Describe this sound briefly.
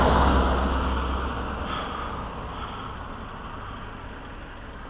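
A road vehicle passing close by.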